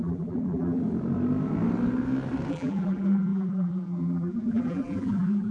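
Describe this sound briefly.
Yamaha Sniper 135 underbone motorcycle's single-cylinder four-stroke engine revving up and falling back over and over as the bike accelerates and slows through tight turns.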